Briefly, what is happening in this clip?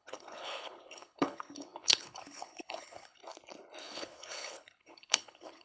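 Close-miked crunching and chewing of fried chicken: irregular crisp bites and chewing with short pauses between mouthfuls.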